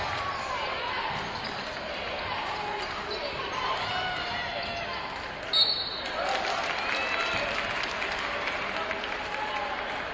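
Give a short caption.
Gym game sound during live basketball play: a basketball dribbled on the hardwood under the steady murmur of crowd voices.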